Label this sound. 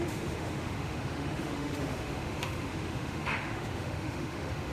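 dishes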